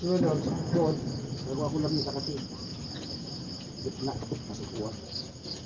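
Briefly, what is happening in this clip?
Crickets chirping in a steady, high, rapidly pulsing trill.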